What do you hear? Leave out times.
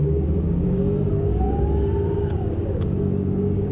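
2007 New Flyer C40LFR transit bus heard from inside the cabin: the engine idles steadily at a stop.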